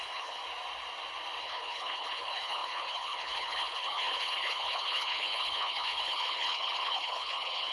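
Two coupled HO-narrow-gauge Grandt Line 23-ton GE boxcab model locomotives running along the track at speed: their small gear motors and bevel-gear drives give a steady whir.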